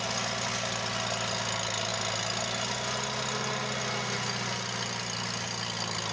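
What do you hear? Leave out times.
Tractor engine running steadily under load while pulling a plow through the ground, its pitch dipping and recovering slightly now and then.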